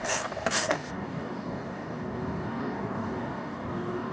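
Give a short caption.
Metal mounting hardware being worked on the Cybertruck's roof: a few sharp clicks.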